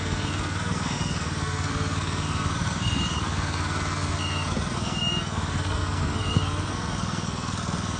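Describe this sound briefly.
Gasoline engine of an IMER Gerris 800 tracked concrete placing boom running steadily under load, powering the hydraulics as its outriggers are raised slowly.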